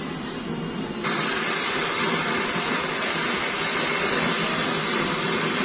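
Jeweler's gas torch hissing steadily as its flame heats a clay crucible. The hiss comes on suddenly about a second in, over a steady low hum.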